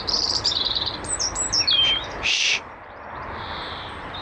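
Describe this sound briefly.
European robin singing.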